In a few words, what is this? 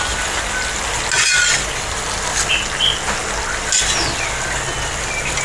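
wok stir-frying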